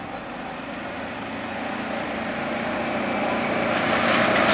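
Golf cart approaching on wet pavement, the hiss of its tyres on the water growing steadily louder as it nears.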